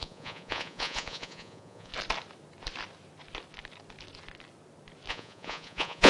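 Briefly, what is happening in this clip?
Film-soundtrack gunfire.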